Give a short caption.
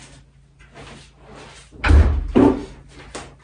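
Knocks and bumps of things being handled in a kitchen.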